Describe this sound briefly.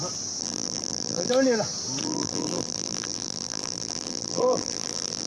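Steady high chirring of crickets, with a ploughman's short, sharp calls to a pair of oxen pulling a wooden plough, several times, each rising and falling in pitch.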